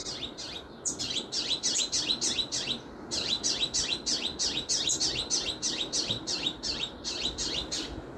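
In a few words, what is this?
bird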